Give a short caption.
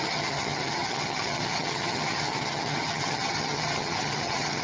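Running water rushing steadily, a constant even wash of noise with no breaks.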